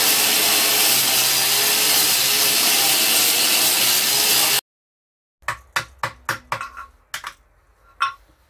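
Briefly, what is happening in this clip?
Old paint and rust being scrubbed off a 14-inch wheel rim with a steel wire brush and sandpaper.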